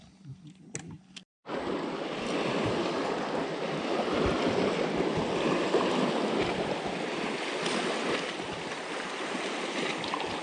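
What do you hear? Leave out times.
A few faint clicks.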